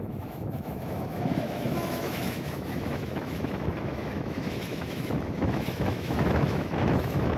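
Wind buffeting the microphone over the running noise of a MEMU electric train moving at speed, growing gustier in the second half.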